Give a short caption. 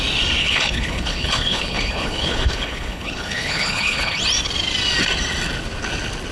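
Electric RC stunt trucks' motors whining, the pitch rising and falling repeatedly as the throttle is worked, with several sharp knocks of the trucks hitting the dirt.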